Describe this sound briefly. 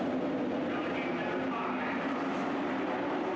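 A field of dirt-track race trucks racing, their engines overlapping in a loud, steady drone.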